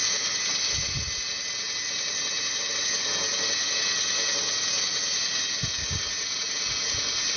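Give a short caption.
Fr. Sauter clockwork time switch winding its spring up: a steady mechanical whirr from its gear train.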